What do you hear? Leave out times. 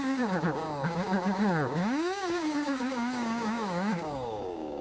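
Two-stroke chainsaw running under load.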